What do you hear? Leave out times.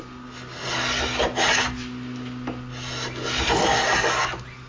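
Hand planing of Huon Pine.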